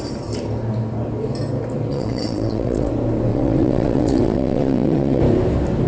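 A metal fork clinking and scraping lightly against a plate while food is picked up, a few small clicks, over a steady low hum that swells a little in the second half.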